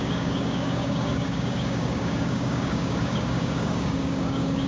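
Fire engine's diesel engine running steadily, a constant loud drone.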